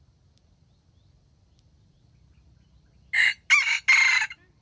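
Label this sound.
rooster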